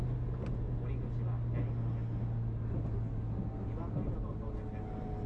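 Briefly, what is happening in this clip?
Interior running noise of a JR Kyushu 813 series electric train.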